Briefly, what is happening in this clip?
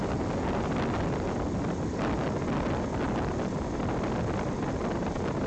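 Wind buffeting the phone's microphone over the steady noise of a moving glass-bottom boat's engine and the water it runs through.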